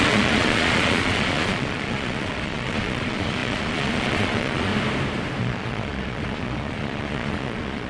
Daren St., Tamsui Dist., New Taipei City - strong wind and rain
typhoon, Gradually become strong wind and rain
Zoom H2n MS+XY